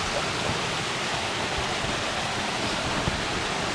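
Small mountain waterfall cascading over rocks into a shallow stream, a steady rush of falling and running water.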